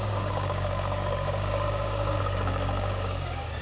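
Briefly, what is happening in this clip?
JCB 3DX backhoe loader's diesel engine working as it scoops and lifts a bucket of mud.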